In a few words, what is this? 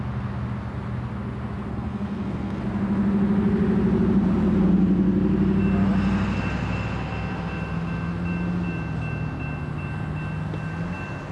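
crossing bell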